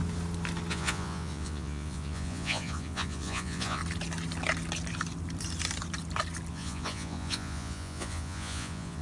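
Wood campfire crackling, with scattered sharp pops and snaps over a steady low hum.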